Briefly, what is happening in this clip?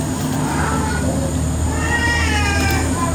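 An animal calling: a few short pitched cries.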